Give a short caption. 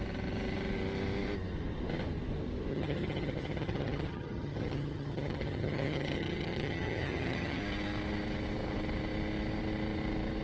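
Yamaha RX-King two-stroke single-cylinder motorcycle engine pulling hard under way. Its pitch climbs and drops back again and again as the gears change, over a steady rush of wind. The engine has just been repaired after seizing and is running on a replacement cylinder block.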